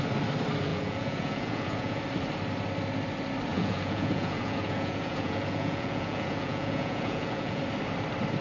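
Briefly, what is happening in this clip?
Hino BJG-HU8JLFP Blue Ribbon City hybrid city bus heard from inside while driving between stops.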